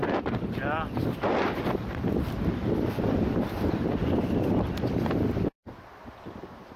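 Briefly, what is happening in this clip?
Wind buffeting the camera's microphone in loud, uneven gusts.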